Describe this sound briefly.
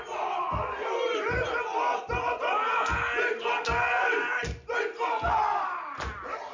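A group of men performing a Māori haka.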